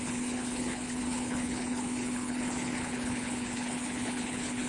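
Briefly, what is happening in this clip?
John Deere combine harvester running steadily, its engine and threshing works droning while threshing hand-fed cut mustard plants.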